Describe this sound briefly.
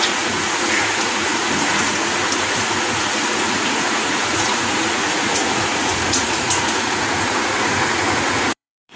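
A steady rushing hiss runs underneath a few faint clicks and squelches from hands working spiced raw chicken pieces around a steel bowl.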